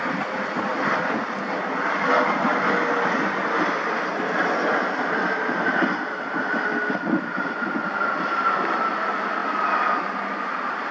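Bombardier CRJ200 regional jet landing and rolling out, its twin rear-mounted General Electric CF34 turbofans giving a steady rushing noise. From about halfway on, a whine falls slowly in pitch as the engines wind down.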